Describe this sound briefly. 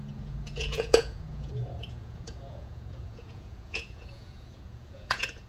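Scattered sharp clicks and light knocks of small hard objects being handled and set down, a dozen or so at irregular intervals.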